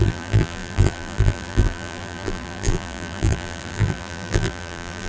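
Typing on a computer keyboard: single keystroke clicks at an uneven pace, about two or three a second, as a word is typed out.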